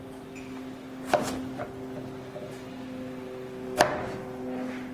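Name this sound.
knife chopping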